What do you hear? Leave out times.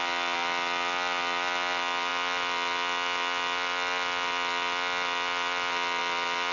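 1945 Rocket Victor .453 cu in spark-ignition two-stroke model engine running steadily on a 13x6 wooden propeller at just over 5,000 RPM.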